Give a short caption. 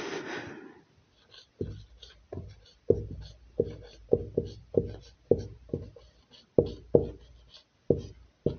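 Marker pen writing on a whiteboard.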